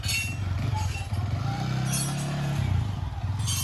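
Yamaha R15 V3's single-cylinder 155 cc engine idling, with one short rev about two seconds in that lasts about a second before settling back to idle.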